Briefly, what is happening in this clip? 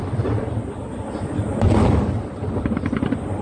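Aerial firework shells bursting.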